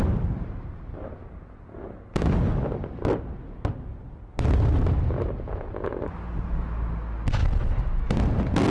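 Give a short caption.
Aerial firework shells bursting overhead.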